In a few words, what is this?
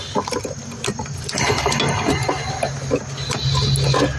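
hand tools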